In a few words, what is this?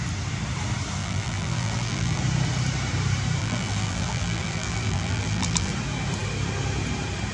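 ambient noise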